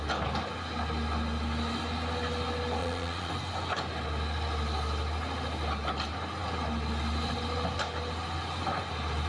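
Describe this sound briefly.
Kobelco hydraulic excavator digging into a soil face.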